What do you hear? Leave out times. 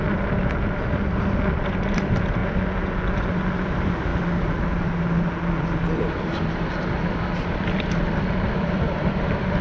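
Steady road and wind noise from travelling along a paved path, with a constant low hum and a few faint ticks.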